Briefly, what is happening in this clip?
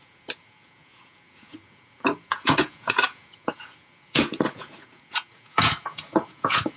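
Clear acrylic cutting plates, a thin metal die and cardstock being handled and stacked for a manual die-cutting machine: scattered clicks and clacks.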